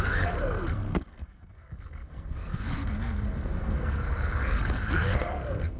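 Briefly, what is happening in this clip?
Onboard sound of a Losi Mini-T 2.0 RC truck's 6000 kV Dynamite brushless motor whining, its pitch rising and falling as the throttle is worked, over a steady low rumble of the truck running.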